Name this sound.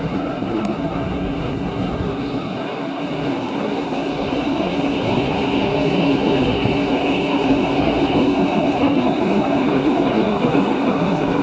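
RC truck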